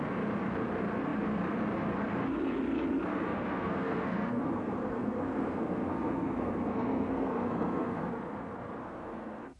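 Steam locomotive and its train running, a steady dense rumble of train noise that fades away shortly before the end.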